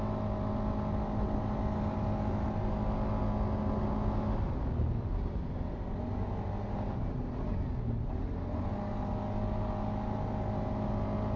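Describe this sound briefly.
Polaris Sportsman 570 ATV's single-cylinder engine running steadily at high revs under way, heard from the rider's seat. The engine note dips and picks back up several times as the throttle comes off and on.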